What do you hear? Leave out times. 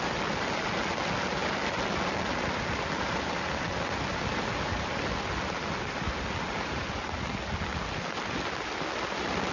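Heavy rain pouring down: a steady, dense hiss of a downpour.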